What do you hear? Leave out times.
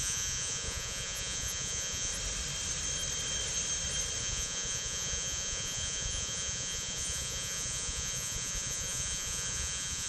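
High-speed air-turbine dental handpiece whining steadily as its bur grinds down the walls of a plastic typodont tooth for a crown prep, with the hiss of its water spray.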